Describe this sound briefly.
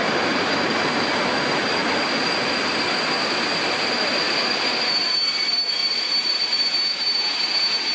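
Passenger train carriages rolling past at a station platform and slowing, the wheels rumbling steadily.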